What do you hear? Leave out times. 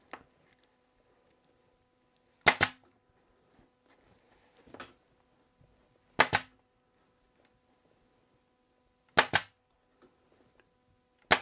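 Pneumatic upholstery stapler firing staples through fabric into a wooden chair rail, about fourteen sharp shots.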